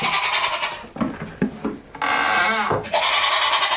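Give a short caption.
Goats bleating.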